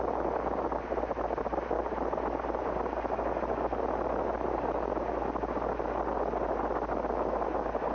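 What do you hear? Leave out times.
Steady, even static hiss of a VHS tape-noise effect, with a low hum beneath.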